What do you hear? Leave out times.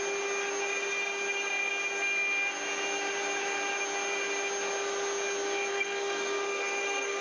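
Multi-spindle four-axis CNC wood carving machine running, its row of router spindles cutting wood together: a steady whine of several constant tones over a hiss of cutting.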